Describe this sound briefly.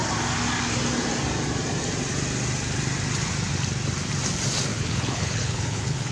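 Steady low rumble with an even hiss on top: outdoor background noise with no distinct event.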